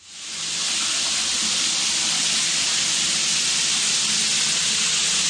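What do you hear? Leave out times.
Overhead rain shower head running, a steady hiss of water spraying down.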